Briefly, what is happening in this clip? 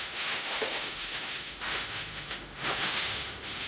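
Rain suit rustling as it is folded by hand, in irregular bursts with a few short clicks.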